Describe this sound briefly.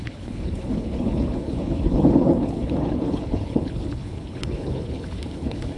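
Rainstorm.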